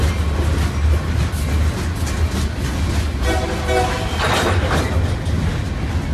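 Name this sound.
freight train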